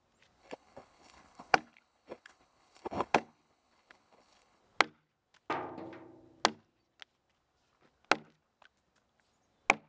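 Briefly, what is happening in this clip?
Jersey-pattern axe chopping into a log to buck it.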